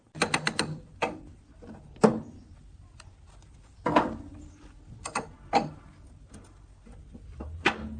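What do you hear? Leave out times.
Metal clicks and knocks from hands and tools working on the rusty cast-iron frame of a woodworking machine being taken apart.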